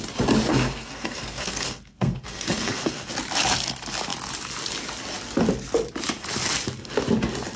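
White plastic protective bag around a robot vacuum crinkling and rustling as the robot is lifted and turned over in its wrapping, with a few sharper, louder crinkles.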